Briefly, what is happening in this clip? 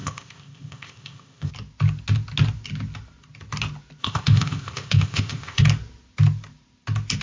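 Typing on a computer keyboard.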